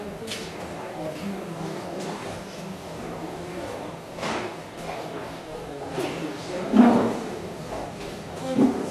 Berliner Vorstadt, Potsdam, Deutschland - Kantine